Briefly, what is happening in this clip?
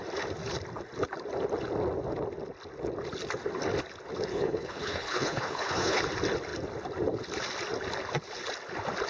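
Sea kayak under paddle: the blades dip and splash into the sea in a steady rhythm of strokes, with water washing along the hull.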